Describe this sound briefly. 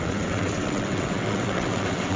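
FMWorld WD102 Pro rice combine harvester running under load while it cuts and threshes rice: a loud, steady engine hum mixed with the even noise of the harvesting machinery.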